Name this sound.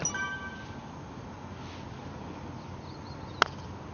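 golf putt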